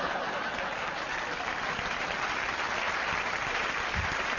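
Audience applauding steadily in response to a joke.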